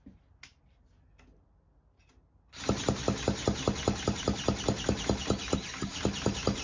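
Cordless drill spinning an old McCulloch chainsaw's engine over by the flywheel nut, starting about two and a half seconds in: a steady drill whine with regular compression thumps, about five a second. The engine turns over but does not fire, for lack of spark.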